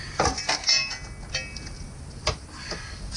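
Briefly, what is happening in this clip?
Power tool driving the top nut of a rear shock absorber through a socket on a long extension, run in short bursts.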